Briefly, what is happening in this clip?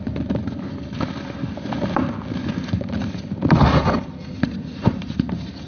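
Dry cast-cement disc and loose cement powder being crumbled and broken by hand.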